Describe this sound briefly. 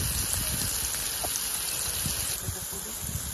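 Beef burger patties and melting butter sizzling on a hot flat-top griddle, a steady hiss, with a low uneven rumble underneath.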